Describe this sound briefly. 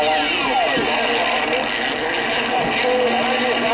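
CB radio receiver carrying garbled, overlapping voices of distant skip stations over steady hiss.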